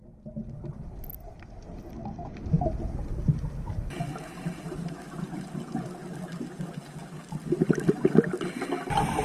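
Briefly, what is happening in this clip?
Scuba diver's regulator exhaling underwater.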